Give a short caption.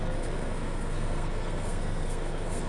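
Scania CN280UB city bus heard from inside the passenger cabin: a steady engine and running drone.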